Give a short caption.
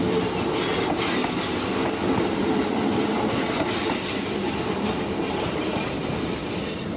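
Keikyu 1500-series electric train running close past on curved track, its wheels clicking over rail joints.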